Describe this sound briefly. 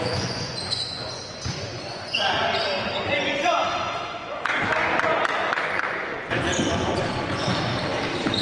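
Live basketball game sound in a gym: the ball bouncing on the hardwood court, with players' voices and calls, all echoing in the large hall.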